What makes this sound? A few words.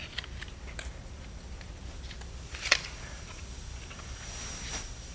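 room hum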